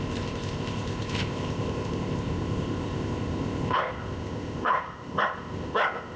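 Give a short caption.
Husky puppy barking at a plastic bag in the yard, a string of about sixteen short, sharp barks.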